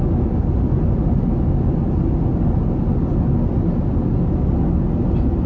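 Airbus A380 cabin noise in cruise: a steady low rumble of airflow and engines heard from a passenger seat, with a short click just after the start and a fainter one near the end.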